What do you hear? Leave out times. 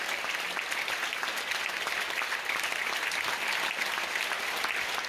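Large audience applauding steadily, a dense, unbroken clatter of many hands clapping.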